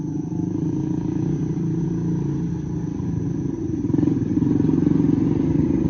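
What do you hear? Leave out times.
Motorcycle engine running steadily while riding along a rough path.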